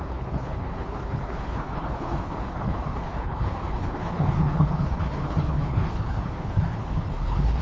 Spring St SE, Smyrna, GA, USA - Recording In A Gazebo
A recording of Smyrna Market Village as heard from under a gazebo. There are lots of traffic sounds around this area, but you can also hear some sounds coming from nearby shops.